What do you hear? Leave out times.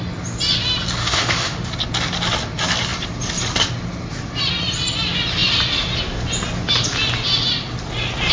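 Many small aviary finches, zebra finches among them, chirping in short repeated calls, with occasional brief flutters of wings.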